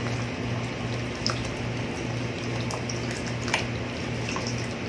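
Canned evaporated milk being poured into a pan of simmering cream sauce: quiet, with a few soft ticks over a low hum.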